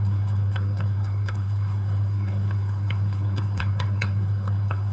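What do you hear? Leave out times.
Wooden toothpick pricking holes in a baked chocolate sponge in a glass baking dish: many quick, irregular light ticks. A steady low hum runs underneath.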